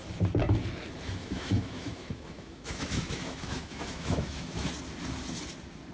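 Heavy, thick rubber rainsuit being handled: a few soft thumps and a stretch of rubbing, rustling noise from the rubber near the middle.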